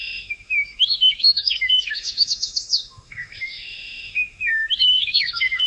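Western meadowlark singing: two songs of clear whistled notes, each ending in a quick run of falling notes.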